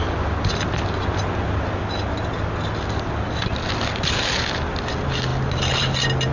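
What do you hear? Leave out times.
Flat steel pry bar scraping under asphalt shingles and clicking against roofing nails as a shingle tab is pried loose. There are a handful of sharp metallic clicks.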